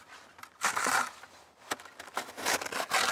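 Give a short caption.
A small snow shovel scooping and tossing deep, loose powder snow in about eight short, crunchy bursts at an irregular pace, while digging out a buried tent guyline.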